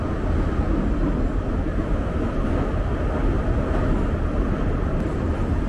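Metro train running through a tunnel, heard from inside the carriage: a loud, steady running noise of wheels and car with a deep rumble.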